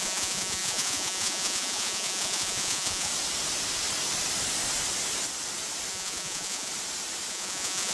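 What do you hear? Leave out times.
Rushing water of a rocky stream and a tall waterfall: a loud, steady rush heavy in the highs, stepping up and down in level a few times.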